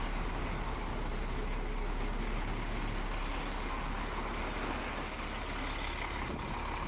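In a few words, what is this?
road traffic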